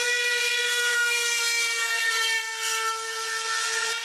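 A loud, steady warning tone held at one pitch, with a rushing hiss underneath that drops about four seconds in.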